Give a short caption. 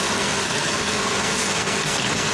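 A steady mechanical whirring hum.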